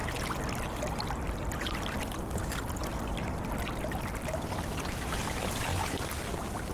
Recording of a river flowing past a melting frozen ice ridge. Small pieces of ice are floating by and sometimes bumping into the melted edge. Cityscape and birds are also heard in the distance. Recorded with ZOOM H5.
Kauno miesto savivaldybė, Kauno apskritis, Lietuva, 23 February 2021